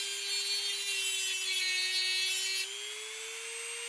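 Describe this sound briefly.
Dremel rotary tool with a cut-off wheel starting up and whining steadily at high speed as it grinds a slot into a thin metal potentiometer bracket.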